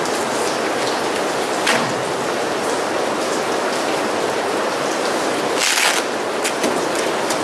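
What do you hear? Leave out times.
Thin metal plates of a flat-pack folding camp stove clinking and scraping against each other as they are handled and slid in and out of a fabric pouch. There are scattered single clinks.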